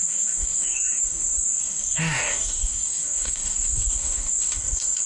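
Steady high-pitched drone of forest insects. About two seconds in comes a brief voiced exclamation, with low rumbling and a few faint clicks of handling.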